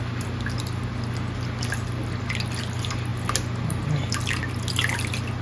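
Water poured in a thin stream from a jug into a large roaster pot of broth, trickling, dripping and lightly splashing, over a low steady hum.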